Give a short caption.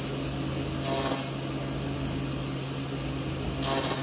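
Spindle of a Printrbot CNC machine running with a steady low hum while an end mill re-cuts a hole through stacked plywood.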